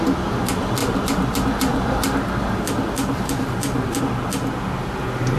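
Button presses on the ECM Synchronika's PID temperature controller: a run of about a dozen light clicks, roughly three a second, as the arrow keys step the coffee-boiler temperature setting. The clicks stop about a second before the end.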